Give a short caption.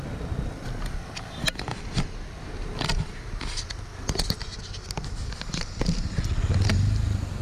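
A motorcycle passes close by.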